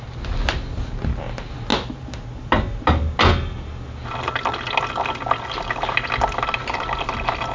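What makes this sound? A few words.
pouring water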